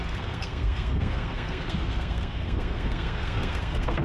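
Wind and water noise on an open boat: a steady rushing hiss over a low rumble.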